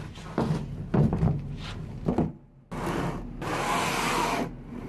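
A few heavy footsteps of rubber boots on a wooden floor, then a box sliding across a tabletop with a long scraping rub, and a knock near the end.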